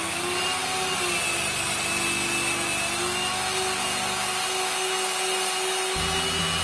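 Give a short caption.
Belt sander running steadily while small wooden discs are pressed against the moving sanding belt: a constant motor whine mixed with the rasp of wood rubbing on the abrasive, its tone wavering slightly as the work is pushed in.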